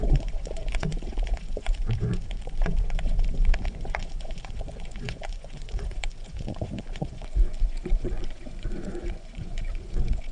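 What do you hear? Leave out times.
Muffled water sloshing and bubbling around a camera held underwater or at the surface while snorkeling, with scattered sharp clicks.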